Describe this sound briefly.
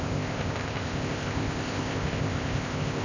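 Steady low rumble of vehicle engines in slow traffic moving through a flooded road, with a constant wash of water churned up around the tyres.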